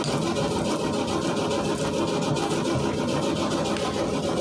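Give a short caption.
A steady background machine hum, with faint scraping of fingers in a glass mixing bowl of melted chocolate.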